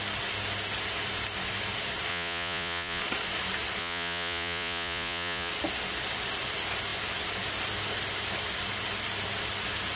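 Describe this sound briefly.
Sliced pork sizzling steadily in a stainless steel frying pan as it starts to fry, with a steady low hum underneath.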